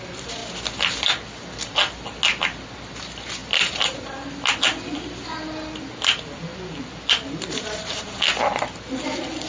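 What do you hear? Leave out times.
Chestnut-fronted macaw biting and tearing a paper tissue with its beak.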